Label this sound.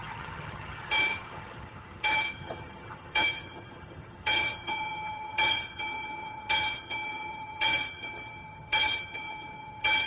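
crossing bell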